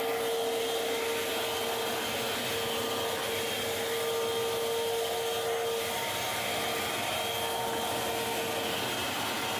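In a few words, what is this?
vacuum cleaner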